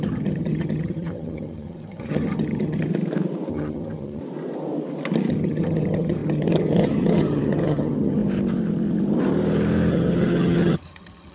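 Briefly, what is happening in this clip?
Gas-powered ice auger engine running, its pitch and level rising and falling as it revs.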